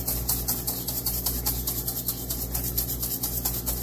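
Dried oregano shaken from a small glass spice jar: faint, quick, evenly repeated shaking strokes.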